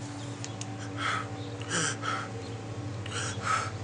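A man gasping and breathing hard in several short breathy bursts, as if in shock, over a steady low hum.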